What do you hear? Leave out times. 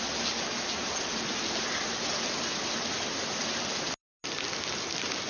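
Steady heavy rain falling, an even continuous hiss, cut by two momentary silent gaps.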